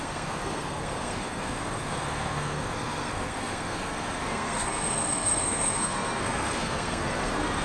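Steady street traffic noise: cars running and idling in slow, congested traffic.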